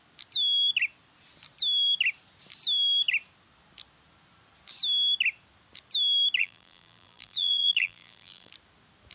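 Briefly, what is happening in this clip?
Prenjak kepala merah (a tailorbird) calling its 'tirr tiirr' lure call. Each call is short and high and drops steeply in pitch.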